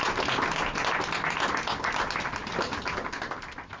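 Audience applauding, the clapping thinning and fading away near the end.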